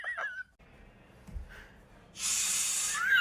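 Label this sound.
laughter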